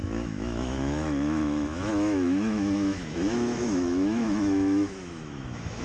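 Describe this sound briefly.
Motocross bike engine revving hard and backing off again and again, its pitch rising and falling as the throttle opens and shuts, with sudden drops where the throttle is chopped.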